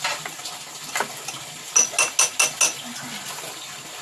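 Five sharp clicks in quick succession, about five a second, starting about one and a half seconds in, each with a brief high ring; two fainter knocks come before them.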